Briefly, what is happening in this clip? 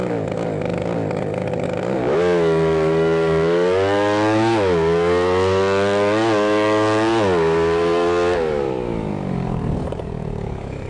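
Drag motorcycle's engine ridden hard with an open exhaust.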